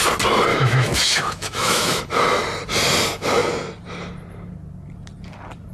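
A man breathing hard in ragged, gasping breaths, about one a second, with a brief voiced catch about a second in. The breathing dies away about four seconds in, leaving only a few faint clicks.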